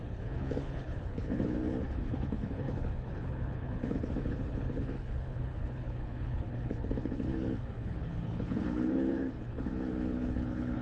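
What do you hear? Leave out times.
Dirt bike engine being ridden on a trail, rising in pitch as the throttle opens and dropping back again several times over a steady low drone.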